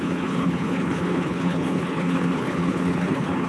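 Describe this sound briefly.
Tractor engine running steadily while it drives a groundnut-cleaning machine, with pods pouring through the machine, a continuous mechanical drone.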